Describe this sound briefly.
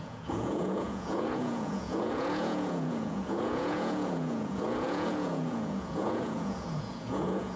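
2011 Toyota Land Cruiser V8 with an aftermarket catback exhaust, downpipes and air intake, revved in repeated short throttle blips while stationary.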